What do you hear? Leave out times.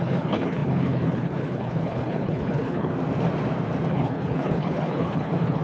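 City bus engine running as the bus drives along, heard from inside the bus as a steady low drone with road noise.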